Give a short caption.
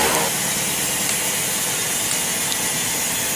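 Samsung WF80F5E0W4W front-loading washing machine on its final spin with a badly unbalanced load: a steady rushing drum noise.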